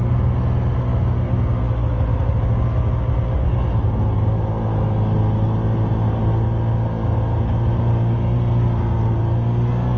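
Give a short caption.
Snowmobile engine running under throttle while ploughing through deep, unpacked snow, its pitch rising and falling a few times as the throttle is worked.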